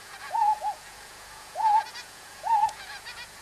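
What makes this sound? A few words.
goose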